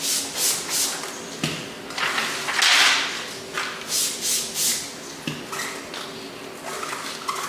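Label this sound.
plastic film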